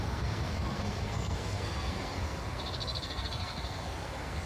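Outdoor ambience at a canal lock: a steady low rumble, with a faint, rapid, high-pitched trill of about a second starting two and a half seconds in.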